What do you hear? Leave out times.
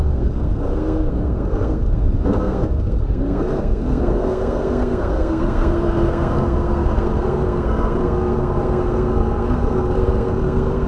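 Desert race car's engine running hard at speed, heard from inside the cockpit, with a steady high drone over a heavy low rumble.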